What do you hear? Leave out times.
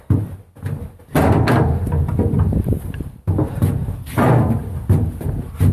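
A long-handled hammer driving a pointed wooden stake into forest ground.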